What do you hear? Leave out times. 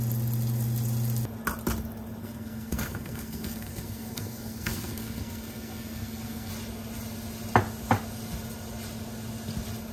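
Diced apples cooking in a ceramic frying pan on an induction hob: a steady low hum from the hob under a faint sizzle, with a few sharp taps and clicks of a spatula against the pan.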